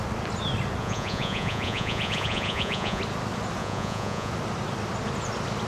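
A wild bird sings a fast trill of short down-slurred notes lasting about two seconds, after a few single chirps, over a steady low outdoor rumble.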